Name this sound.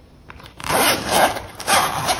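zipper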